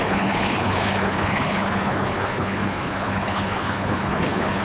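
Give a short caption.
Steady background noise of a building lobby with a faint hum, broken by scattered brief rustles and light footsteps as the camera is carried.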